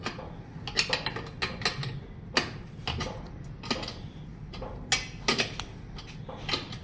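Irregular metal clicks and taps as nuts are turned along the threaded rod of a frame spreader tool with fingers and a wrench, forcing an electric balance bike's rear frame dropouts apart.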